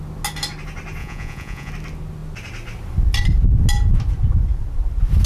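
A buzzy animal call over a steady low hum. About three seconds in, a loud low rumble starts, and a metal spoon clinks sharply against a ceramic bowl a few times.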